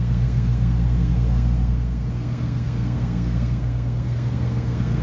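Steady low hum of room tone, made of several constant low tones with no distinct events, like a building's ventilation or electrical hum.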